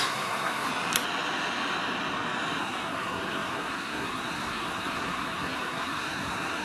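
Butane micro torch lit with a click, then its flame hissing steadily while it heats small steel screws to a cherry-red glow for hardening.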